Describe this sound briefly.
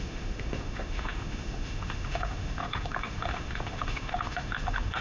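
Close-up drinking from a mug.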